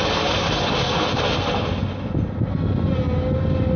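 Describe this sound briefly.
Excavator-mounted Betek rock-trenching saw wheel grinding through stone, a dense gritty clatter of carbide teeth on rock.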